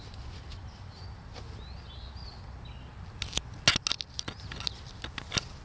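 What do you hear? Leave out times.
Small birds chirping.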